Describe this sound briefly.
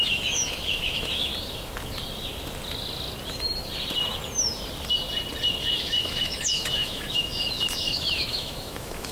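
Small songbirds chirping and trilling in short, repeated phrases over a low, steady outdoor rumble.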